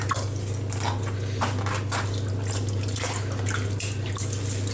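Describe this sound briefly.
Water splashing and dripping as hands swish broccoli leaves around in a sink basin of water: irregular small splashes throughout, over a steady low hum.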